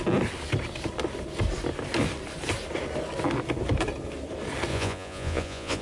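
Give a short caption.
Rubber shift boot being pressed and worked into place around a manual shift lever by leather-gloved hands: rubbing and rustling with irregular clicks and knocks.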